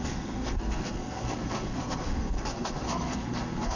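Felt-tip marker writing on paper: a run of short, faint scratching strokes as a word is written out.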